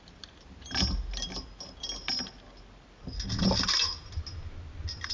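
Metal motorcycle lock and chain clinking and rattling as it is handled at the wheel: a short run of clinks about a second in, then a longer, louder rattle about three and a half seconds in.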